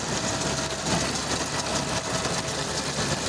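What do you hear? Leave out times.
Bharat round baler running off a tractor's PTO shaft, its roller chains and sprockets clattering over the tractor's engine in a steady mechanical din.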